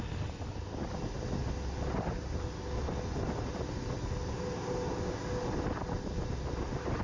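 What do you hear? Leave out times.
Motorboat running fast across open water: the engine drone mixed with wind buffeting the microphone and the hull slapping and splashing through the water.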